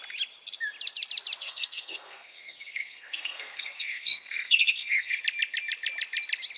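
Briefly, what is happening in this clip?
Several songbirds singing and calling together in a continuous chorus of chirps, short whistles and fast rattling trills.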